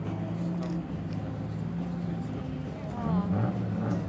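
Drag-race cars idling at the start line: a steady, low engine tone. A voice comes in about three seconds in.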